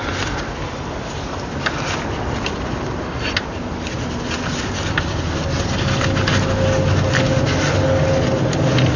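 A rubber multi-rib auxiliary drive belt being fed by gloved hands around the engine pulleys: scattered light clicks and rubbing as the belt and gloves brush against the pulleys and metal. A faint low hum comes in underneath about halfway through.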